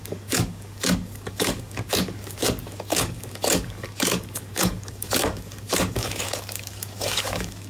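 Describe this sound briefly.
Hands squeezing, pressing and stretching slime, giving a dense run of quick sticky crackles and pops.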